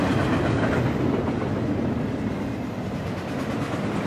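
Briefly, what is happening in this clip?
Intermodal freight train rolling past.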